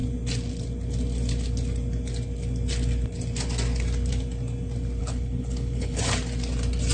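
Thin backing paper of a silver-leaf (varq) sheet rustling and crinkling as it is pressed flat by hand and then peeled away, in several short rustles, the strongest about five and a half and six and a half seconds in. A steady low hum runs underneath.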